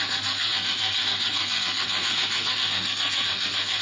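Märklin model steam locomotive and freight wagons running along the track: a steady whirring rattle with a fast, even pulse of about five or six beats a second.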